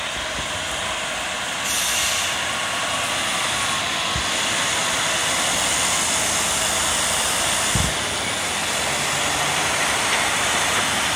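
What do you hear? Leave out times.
Fire engine's diesel engine running as the truck drives slowly through a tight turn.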